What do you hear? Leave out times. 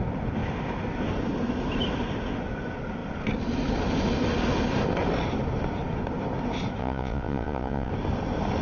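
Wind rushing over the microphone of a parachutist's head-mounted camera during canopy flight.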